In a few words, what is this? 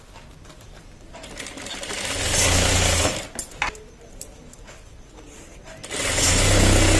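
sewing machine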